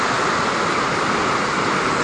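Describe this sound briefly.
Floodwater of a swollen, muddy river rushing over rocks: a steady, unbroken rush of fast water.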